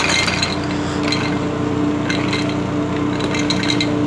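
Soaked chana dal (split chickpeas) being tipped into a stainless-steel mixer-grinder jar: a few scattered light clicks as the lentils land, over a steady low hum.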